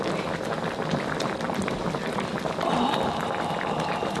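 Thick ketchup sauce with prawns simmering in a pan, bubbling with many small, irregular pops as it boils down and thickens.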